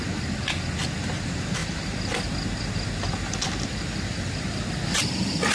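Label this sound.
knocking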